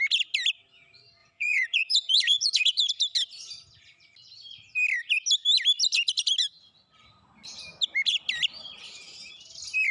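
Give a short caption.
Caged Oriental magpie-robin singing.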